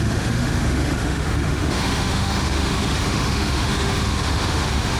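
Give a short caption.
A motorcycle engine running steadily at idle.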